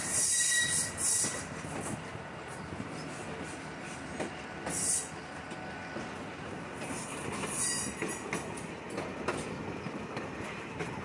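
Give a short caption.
Railroad passenger car rolling along the track, a steady rumble with frequent clacks from the wheels over the rails.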